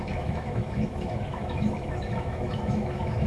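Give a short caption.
Water draining out of a fiberglass bathtub: a steady gurgling flow with irregular low glugs.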